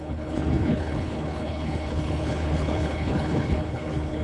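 Fishing boat's engine running steadily under way, a continuous low drone with a steady hum.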